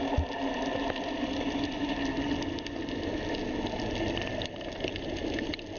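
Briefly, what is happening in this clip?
Muffled underwater sound picked up by a camera in a waterproof housing: water rushing and crackling with many small clicks.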